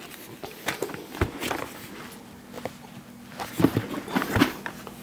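Handling noise of a Ski-Doo Oxygen snowmobile helmet: scattered light knocks and rustles as the shell is turned over and the fabric liner pressed, over a faint steady hum.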